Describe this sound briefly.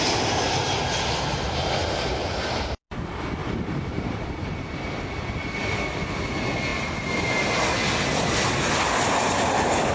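Airliner jet engines.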